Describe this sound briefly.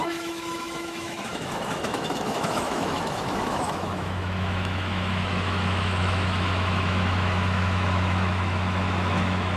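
Narrow-gauge train of open wooden passenger cars rolling past with steady wheel-on-rail noise.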